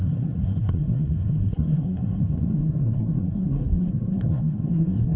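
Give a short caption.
Wind buffeting the camera microphone while cycling: a loud, steady low rumble, with faint scattered clicks.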